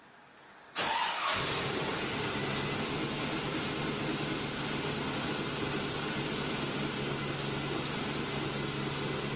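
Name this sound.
car engine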